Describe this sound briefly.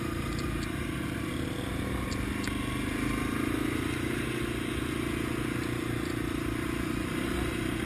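Yamaha TW200's small single-cylinder four-stroke engine running steadily as the bike rides along, with a few faint light clicks.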